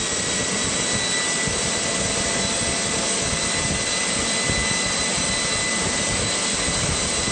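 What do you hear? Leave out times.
AiResearch Garrett GTP70-9 turboshaft engine running with a steady high turbine whine.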